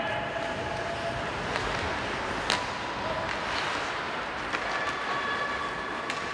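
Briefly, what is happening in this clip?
Live ice hockey play: sharp clacks and knocks of sticks on the puck and of the puck against the boards, scattered irregularly.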